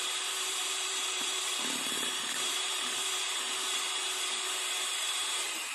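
Electric hand mixer running steadily at a high whine, its beaters whipping instant coffee, sugar and hot water into thick dalgona foam. Near the end it is switched off and the whine falls in pitch as it spins down.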